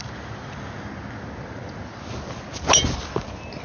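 A metal-headed golf driver strikes a teed ball on a full-speed swing, about 118 mph club-head speed. It gives one sharp, ringing crack about three seconds in.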